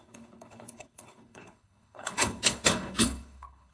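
Chrome metal sink-console parts, leg tubes and threaded rods, clinking as they are handled. A run of light quick clicks for about two seconds, then several louder clanks with a dull thump about three seconds in.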